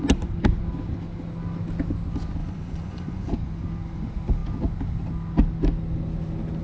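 Folding wagon rolling over cracked asphalt: a steady rumble with a low hum from the wheels, and the frame knocking and rattling sharply a few times, twice close together about half a second in and again around five and a half seconds in.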